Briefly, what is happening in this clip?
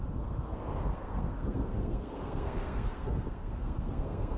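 Wind buffeting an action camera's microphone during a bicycle ride at speed, a steady loud rumble.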